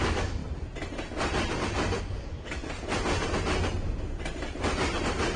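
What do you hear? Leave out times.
Covered hopper cars of a freight train rolling past at close range: a steady rumble of steel wheels on rail.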